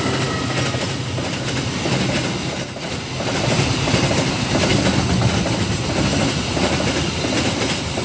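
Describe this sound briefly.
Diesel-hauled freight train passing close.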